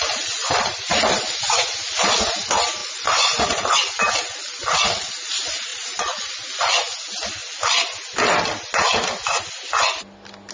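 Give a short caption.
Grated coconut being stirred in a hot pan, sizzling under quick scraping strokes of the spatula.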